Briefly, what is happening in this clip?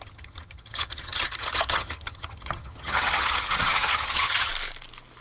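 Foil trading-card pack being torn open by hand: a run of sharp crackles and rips of the wrapper.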